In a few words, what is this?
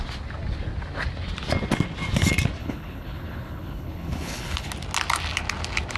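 handling noise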